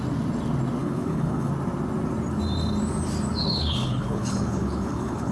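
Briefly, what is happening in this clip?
Songbirds calling in the background of a garden.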